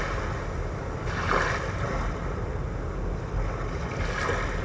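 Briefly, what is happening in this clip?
Sea waves washing in, fading up from silence: three swells of surf.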